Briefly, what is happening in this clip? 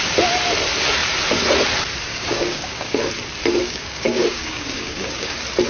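Sliced onions sizzling in hot oil in a large metal wok, stirred with a wooden spatula that scrapes through them in repeated strokes.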